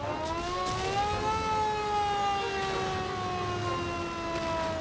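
A hand-cranked World War II air-raid siren wailing. Its pitch rises for the first second and a half as it is cranked up, then slides slowly down as the rotor spins down.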